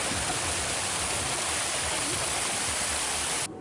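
Water pouring and splashing onto stones, a steady loud rush that cuts off abruptly just before the end.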